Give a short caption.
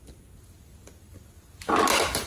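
Hard plastic of a small toy makeup case being handled and worked at.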